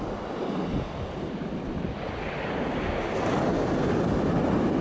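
Waves breaking and washing up on a sandy shore, with wind buffeting the microphone; the surf swells louder about three and a half seconds in.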